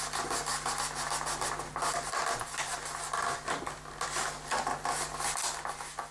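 Fingers rubbing and pressing an adhesive decal down onto a foam model-airplane wing: a run of irregular soft scratching and rubbing strokes over a faint steady hum, breaking off briefly just before the end.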